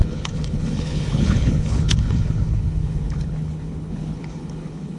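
Bass boat's electric trolling motor humming steadily at one low pitch, with a few sharp clicks in the first two seconds.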